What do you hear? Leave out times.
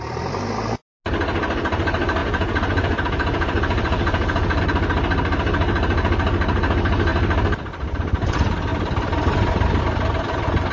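Engine idling steadily with a low, even hum.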